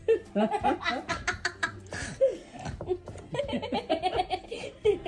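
A person laughing in quick repeated bursts, in two bouts.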